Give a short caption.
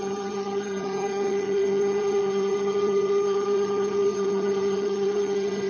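Spindles of a 1325 double-spindle CNC router running with a steady high whine.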